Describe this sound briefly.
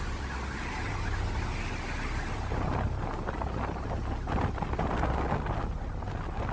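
Cyclone wind and rain.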